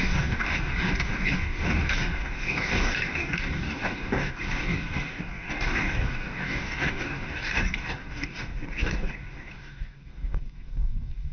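Beko front-loading washing machine in its rinse: the drum turns the wet laundry, and water sloshes and splashes against the door glass. About three-quarters of the way in, the higher rushing sound drops away, leaving a steady low hum.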